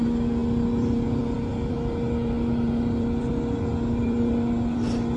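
Ro-ro car ferry's engines running with a steady low hum as the ship gets under way to leave its berth.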